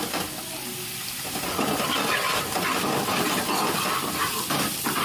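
Onion-garlic masala frying in oil and ghee in a pan, sizzling while a spoon stirs it with sharp scraping clicks against the pan. The sizzle gets louder and denser about two seconds in.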